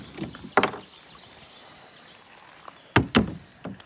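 Hollow knocks against the plastic hull of a sit-on-top kayak as gear is handled and the paddle is laid across it: a rustle at the start, one sharp knock about a second in, then two quick knocks and a lighter one near the end.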